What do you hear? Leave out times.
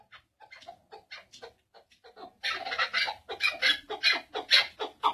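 Chukar partridge calling.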